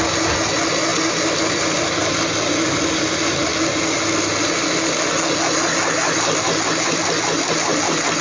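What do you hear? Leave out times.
Electric blender running steadily on low speed, churning cooked plum pulp into juice, with an even motor hum.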